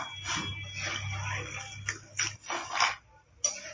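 Metal slotted spoon knocking and scraping against a deep-frying pan as diamond-cut chips are stirred in hot oil: half a dozen separate clicks and clanks, with a low hum under the first half.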